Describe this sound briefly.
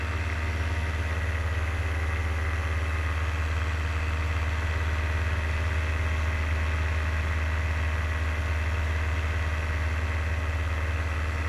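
A paramotor's two-stroke engine running steadily in flight, holding an even pitch throughout.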